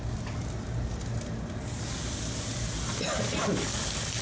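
Battered fish frying in hot oil in a skillet; the sizzling starts about two seconds in as the fish goes into the grease. A short cough about three seconds in.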